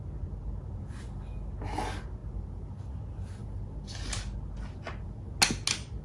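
Plastic makruk (Thai chess) pieces handled on a board: a few soft slides and rustles, then two sharp clicks close together near the end as pieces are set down, the second part of a capture.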